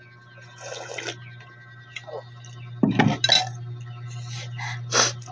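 Soup being slurped from a ceramic bowl held to the mouth. About three seconds in the bowl is put down with a knock and a clink, the loudest sound, followed by smaller mouth and eating noises.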